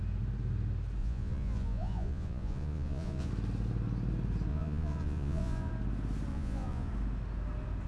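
Steady low rumble of an engine running at idle, with faint voices of people talking in the background.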